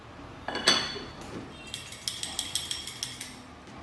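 A porcelain bowl clinks down onto its saucer about a second in. Then the covered bowl and saucer are shaken, rattling the game pieces inside in a quick run of ringing clinks, about six a second, for about a second and a half.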